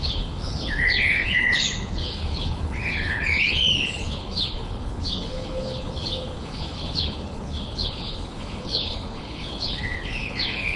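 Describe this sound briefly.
Forest birds chirping and calling: a dense run of quick high chirps throughout, with short swooping calls mixed in, over a steady low background rush.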